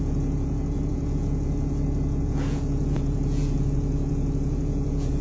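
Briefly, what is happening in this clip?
Diesel bus engine idling steadily, heard from inside the passenger saloon.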